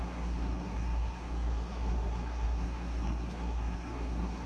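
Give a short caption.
Room air conditioner running.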